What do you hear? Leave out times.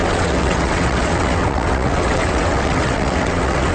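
A canal boat under way: the steady rush of water along the hull over the low, even hum of its engine.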